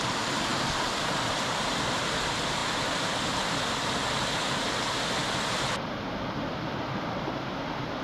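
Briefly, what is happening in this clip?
Steady rush of water from a rocky stream tumbling over small cascades.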